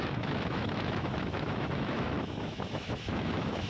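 Strong storm wind buffeting the phone's microphone: a loud, steady rushing that eases briefly a little past halfway, then returns.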